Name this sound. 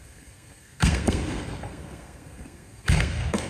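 fireworks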